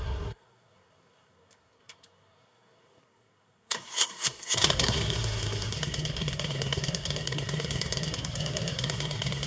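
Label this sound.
motorcycle engine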